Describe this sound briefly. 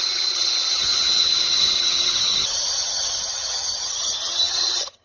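Handheld power drill boring into a lathe's metal tailstock casting: a few light clicks.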